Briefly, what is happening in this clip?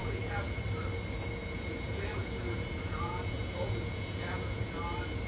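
A man in the audience asking a question off-microphone, faint and distant, over a steady low rumble and hum.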